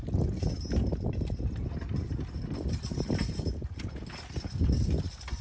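A team of two Belgian draft horses walking steadily while pulling a riding plow through the ground: irregular hoof falls, with scattered short clinks and knocks from the harness and plow.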